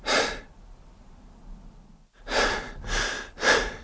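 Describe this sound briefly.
A person breathing deep and fast.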